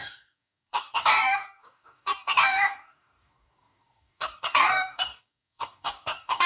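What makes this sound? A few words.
junglefowl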